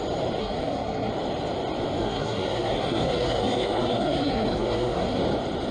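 Sea surf washing and churning against the rocks, a steady rushing noise that swells a little in the middle.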